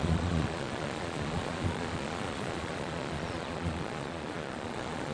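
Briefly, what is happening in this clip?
Fast muddy flash-flood water rushing down a stream channel: a loud, steady rushing noise with an uneven low rumble.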